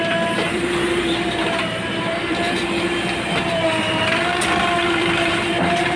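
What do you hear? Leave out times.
JCB 3DX backhoe loader's diesel engine running, heard from the operator's cab, with a steady high whine over it that breaks off and dips in pitch a few times.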